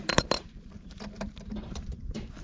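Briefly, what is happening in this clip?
Spark plug socket and wrench turning a spark plug out of a Honda EU20i generator's cylinder head: a string of irregular metallic clicks and short rattles, with a few sharper clicks.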